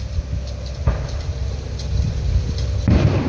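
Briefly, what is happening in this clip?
Firework bangs.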